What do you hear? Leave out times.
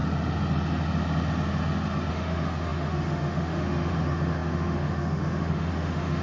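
Rice combine harvester running steadily at work: an even engine drone with machinery noise that holds constant throughout.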